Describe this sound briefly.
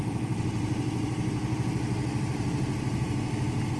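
Fahr M44 combine harvester's engine running steadily at low revs.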